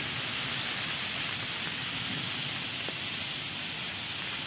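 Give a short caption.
Heavy rain falling steadily, a dense even hiss of drops.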